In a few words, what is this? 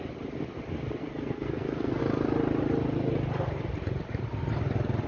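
engine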